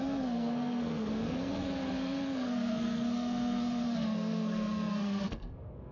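FPV freestyle quadcopter's brushless motors and props buzzing, the pitch swinging up and down with throttle. The buzz cuts off abruptly about five seconds in, leaving a low rumble.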